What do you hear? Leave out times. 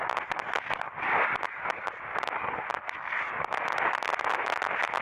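Rushing wind and road noise on the microphone of a camera riding on a moving bike, broken by frequent crackling clicks.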